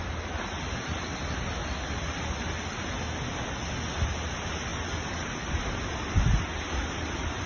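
Steady rush of water in the background, a continuous even hiss. A few low thumps break through it, the loudest about two-thirds of the way in.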